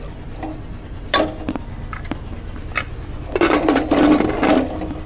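Aluminium pressure cooker lid being fitted and closed. Two sharp metal clicks are followed, about three and a half seconds in, by a second or so of metal clattering and scraping with a ringing tone.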